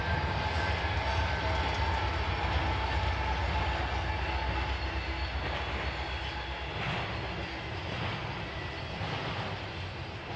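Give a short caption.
Freight train passing.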